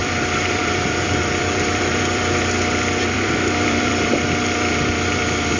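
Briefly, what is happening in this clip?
Engine of heavy construction machinery running steadily, a constant drone with several fixed tones and no change in speed.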